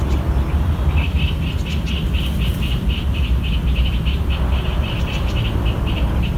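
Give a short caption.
A chorus of frogs calling continuously in fast, high-pitched pulses, over a steady low rumble.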